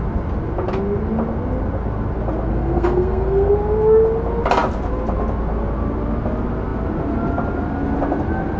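Tokyu 8500 series electric train heard from the driver's cab as it accelerates: the traction motors' whine climbs steadily in pitch. A few sharp clacks of wheels over rail joints come through the running noise, the loudest about five seconds in.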